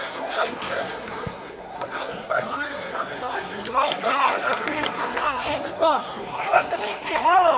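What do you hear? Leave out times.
Players and onlookers shouting and calling out across an outdoor football pitch, overlapping and indistinct, with a few short knocks here and there.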